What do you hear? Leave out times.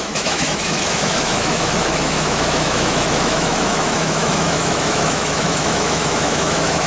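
A vintage fire engine's engine running steadily at idle.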